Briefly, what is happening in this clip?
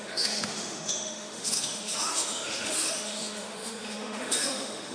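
Basketball being dribbled and bounced on a hardwood court, with players' voices calling out, echoing in a large sports hall.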